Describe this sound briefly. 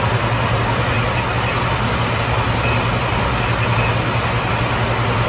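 Steady jet airliner-style flight deck noise at cruise altitude: an even rush of airflow and engine noise with a constant low hum, unchanging throughout.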